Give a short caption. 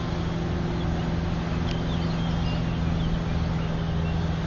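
A boat's engine running with a steady hum, over a hiss of water and wind.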